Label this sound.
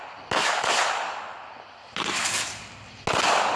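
fireworks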